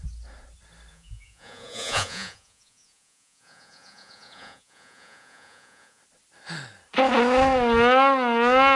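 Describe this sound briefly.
A string of short gasps and breaths.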